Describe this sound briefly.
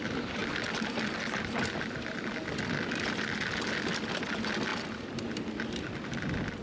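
2021 Scott Spark 970 full-suspension mountain bike riding down a dirt trail: a steady rush of tyre and wind noise, broken by frequent clattering knocks as the bike goes over bumps.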